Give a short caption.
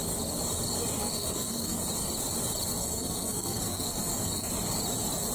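Distant outdoor tornado warning sirens sounding during a test, faint, over a steady high-pitched drone of insects.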